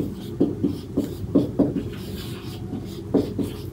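Marker pen writing on a whiteboard: a run of short strokes, a pause of about a second, then more strokes near the end.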